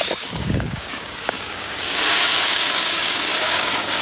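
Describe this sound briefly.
A small spinning firework pellet burning in a wire holder, spraying sparks with a loud hiss.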